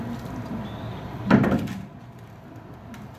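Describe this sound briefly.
Loud clattering knocks of scrap items being moved and set down.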